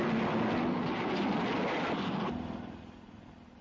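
Car and road traffic noise, loud for about two and a half seconds, then fading down.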